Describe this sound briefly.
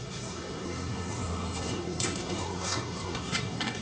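Galvanized hollow steel pipes clinking and knocking against each other as they are handled and laid out on the ground: a few sharp metallic clinks.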